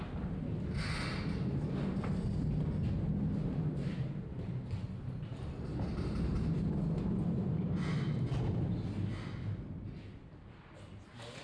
Buntentor, Bremen, Deutschland - Theatre hall, moving bridge
Inside the main theatre hall. The sound of the moving metal work bridge.
soundmap d - social ambiences and topographic field recordings
Bremen, Germany, 12 June 2012